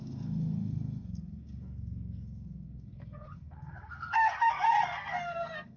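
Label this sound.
rooster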